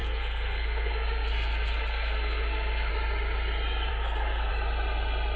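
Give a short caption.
Open CB radio channel: steady receiver hiss with a strong low hum and several steady whistling tones, as the band is monitored for a reply to a call.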